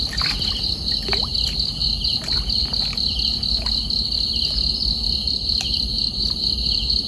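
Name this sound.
insects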